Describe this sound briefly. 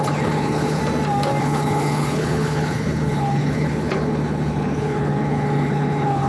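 JCB 3DX backhoe loader's diesel engine running steadily under load as the backhoe arm digs mud.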